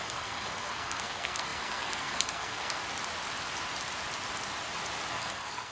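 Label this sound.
rain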